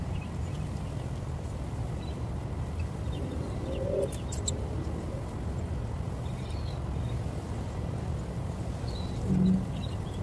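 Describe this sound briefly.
Outdoor ambience: faint bird chirps over a steady low rumble.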